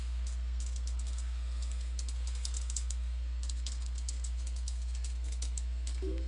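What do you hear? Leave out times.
Typing on a computer keyboard: runs of quick keystrokes broken by short pauses, over a steady low hum.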